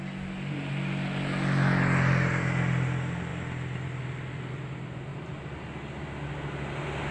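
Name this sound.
road traffic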